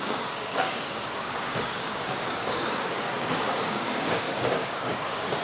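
Several 1/10-scale electric stadium trucks with 13.5-turn brushless motors racing on a dirt track: overlapping high motor whines rising and falling over a steady rush of noise, with a sharp knock about half a second in.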